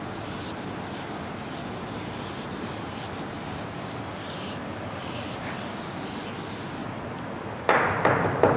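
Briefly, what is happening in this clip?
A classroom board being erased with a duster: steady rubbing across the board.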